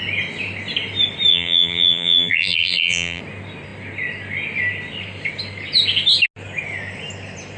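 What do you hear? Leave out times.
Birds chirping and calling in quick runs of high notes, with several abrupt brief dropouts.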